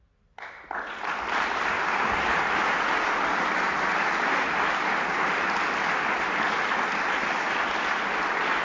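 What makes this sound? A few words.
applause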